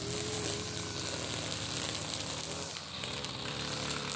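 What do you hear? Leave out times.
Husqvarna 542RBS 42cc two-stroke backpack brush cutter running at working speed while its 2.4 mm trimmer line cuts short grass. The engine note keeps dipping and recovering as the line bites into the grass, over a steady whirring hiss from the spinning line.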